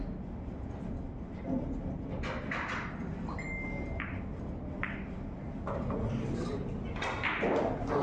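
Pool balls clicking as a shot is played on a nine-ball table, against the chatter and murmur of onlookers in a large hall. A short high ping is heard near the middle.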